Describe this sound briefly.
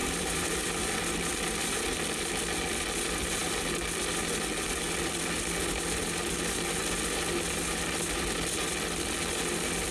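Vacuum-driven wood pellet transfer system running: an old NSS commercial vacuum pulls air through the pipe and wood pellets rattle out into the hopper. Loud and steady, with a constant hum under the rush of air.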